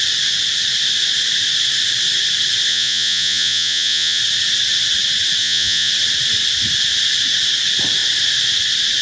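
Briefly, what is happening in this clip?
Steady insect chorus: a continuous high-pitched drone that holds level without a break.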